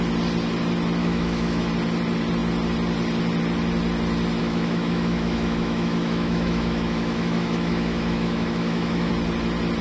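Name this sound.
hum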